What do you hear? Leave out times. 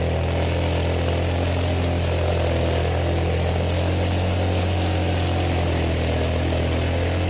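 Yamaha Grizzly 450 ATV's single-cylinder engine running on a trail.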